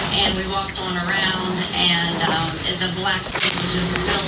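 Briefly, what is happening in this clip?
Cardboard iMac box being pulled open: cardboard scraping and rustling.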